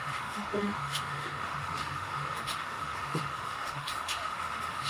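People eating with their hands: scattered soft clicks and small sounds of fingers picking at fried chicken and rice, over a steady background hum.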